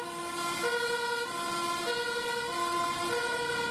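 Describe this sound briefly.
Dutch fire engine's two-tone siren, alternating steadily between two pitches, growing louder as the aerial ladder truck approaches.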